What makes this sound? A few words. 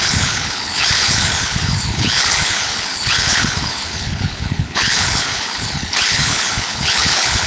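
electric drill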